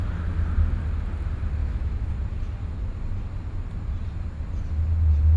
員山鄉永和村, Yilan County - Small village
Birds singing, Traffic Sound, Small village, At the roadside
Sony PCM D50+ Soundman OKM II